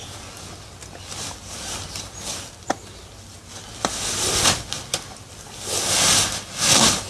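Nylon pop-up shower tent being handled on grass: scattered rustles and clicks of the fabric and spring-steel hoops, with louder swishes about four and a half and five and a half to six and a half seconds in and the loudest sharp swish near the end as the coiled frame opens out flat.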